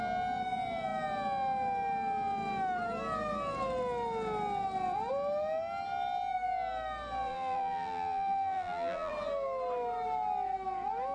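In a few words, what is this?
siren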